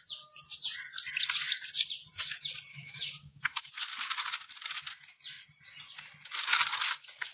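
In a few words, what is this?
brush scrubbing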